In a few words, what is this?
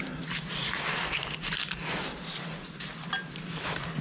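drill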